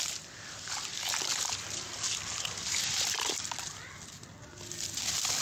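Dry, gritty charcoal crumbles squeezed apart by hand and showering into a shallow dish of water, crackling and pattering on the surface in repeated bursts. The loudest bursts come about three seconds in and near the end.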